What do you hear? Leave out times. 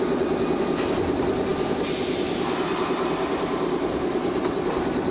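JR 113 series electric train standing at a station platform, its under-floor equipment running with a steady mechanical hum, while a high hiss comes and goes several times.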